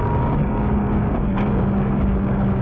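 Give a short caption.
Car engine and road noise picked up by a dashcam inside the cabin while driving, loud and steady.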